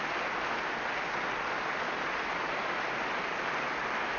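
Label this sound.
audience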